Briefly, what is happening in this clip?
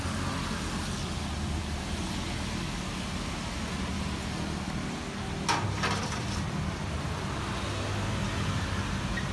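Steady road traffic running past.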